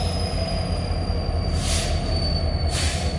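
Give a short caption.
Norfolk Southern diesel locomotives rolling slowly, their engines rumbling.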